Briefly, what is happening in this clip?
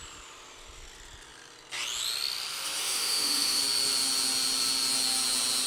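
Electric angle grinder with a sanding disc taking primer off sheet-metal car body panel, a steady high whine.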